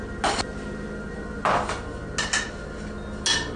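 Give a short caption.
Aluminium shelf-leg rods clinking and knocking against each other as they are picked up and laid down: irregular sharp metal clinks, some ringing briefly, with the loudest cluster late on.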